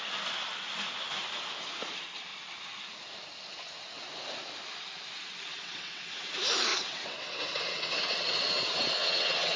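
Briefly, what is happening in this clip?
Battery-powered toy trains running on plastic track: a steady whir of small motors and rattle of wheels over the track.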